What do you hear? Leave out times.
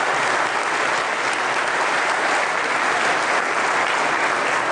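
A congregation applauding steadily, many hands clapping together.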